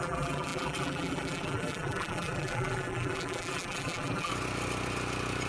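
Itallegna IGC70 wood chipper's 7 hp single-cylinder petrol engine running steadily at speed as a branch is fed into the hopper, with a single knock about four seconds in. Near the end the engine note drops suddenly.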